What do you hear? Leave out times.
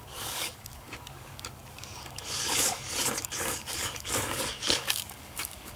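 People eating spicy stir-fried chicken and udon noodles with chopsticks: chewing, several brief noodle slurps and small chopstick clicks and scrapes, over a steady low rumble.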